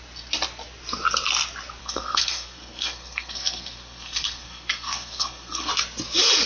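Close-up chewing and biting of fried chicken breast, with irregular wet clicks and crunches from the mouth. One louder, longer mouth sound comes near the end.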